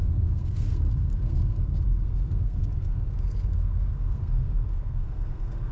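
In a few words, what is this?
car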